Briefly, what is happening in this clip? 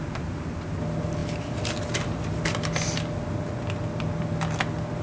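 Scattered clicks and taps at a Snapple drink vending machine as money goes in and the selection buttons are pressed, over a steady low hum.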